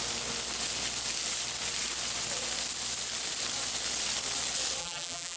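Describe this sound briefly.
Halibut fillets sizzling steadily in hot oil in a frying pan, just topped with spoonfuls of pesto.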